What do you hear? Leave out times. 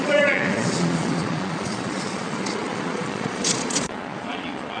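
Steady outdoor background noise like distant traffic.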